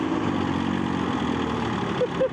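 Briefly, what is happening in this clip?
Massey Ferguson 241 DI tractor's three-cylinder diesel engine working hard under load in mud, its revs rising and falling several times as the rear wheels spin.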